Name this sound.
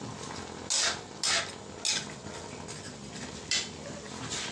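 wok stirring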